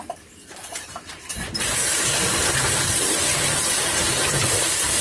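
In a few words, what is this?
water tap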